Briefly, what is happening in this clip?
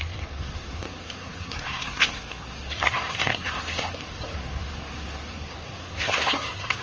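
Cucumbers being rubbed and rinsed by hand in shallow stream water.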